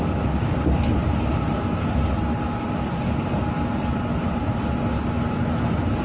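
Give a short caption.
Inside the cabin of a coach bus travelling at highway speed: a steady drone of engine and road noise, with a few constant hums running through it.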